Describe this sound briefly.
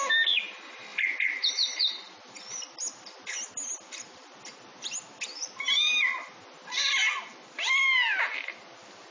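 A string of short animal calls: rising and falling meow-like cries, chirps and squeaks.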